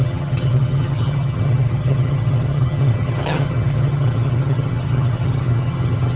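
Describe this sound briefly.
Steady low mechanical hum throughout.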